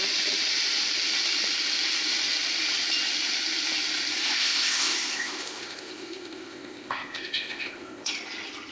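Cauliflower and potato pieces frying and sizzling in a steel kadai, stirred with a metal spatula. The sizzle swells about halfway through, then dies down, and the spatula knocks against the pan a few times near the end.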